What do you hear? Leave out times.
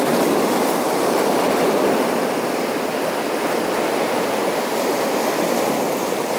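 Sea waves washing in.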